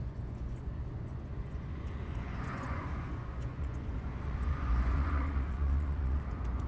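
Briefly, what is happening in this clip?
Steady low rumble with intermittent rustling and scraping of dashboard trim and wiring being handled.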